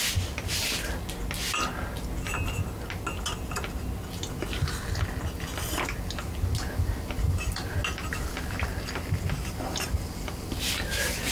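Scattered small clicks and light clinks, as of objects being handled, with one sharper click about one and a half seconds in and a few short soft hisses.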